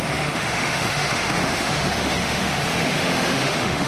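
Steady din of heavy machinery: a JCB wheel loader's diesel engine working as it loads crushed sand (crusher dust) into a tractor trolley, over a stone crusher plant running with its conveyor.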